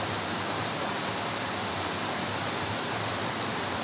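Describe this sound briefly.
Water rushing down a small cascade into a stream: a steady, even rush with no change throughout.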